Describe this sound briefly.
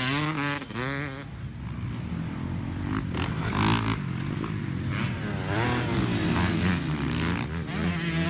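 Dirt bike engines revving and passing on a motocross track, one bike after another, the pitch rising and falling sharply with each throttle blip.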